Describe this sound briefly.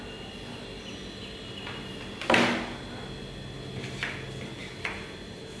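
Crafting handling noise on a wooden tabletop.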